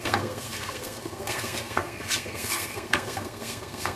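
Wooden spatula stirring and scraping a dry, crumbly mixture against a nonstick pan, in repeated irregular strokes.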